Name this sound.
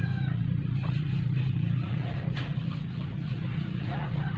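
rooster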